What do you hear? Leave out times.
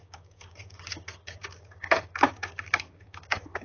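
Stiff clear plastic packaging crinkling and crackling as it is opened by hand, in quick irregular clicks and rustles.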